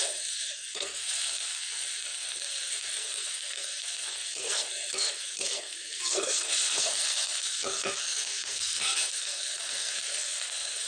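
Small prawns and tomatoes frying in oil in a steel kadai, a steady sizzle, with a steel spatula scraping and clicking against the pan as they are stirred.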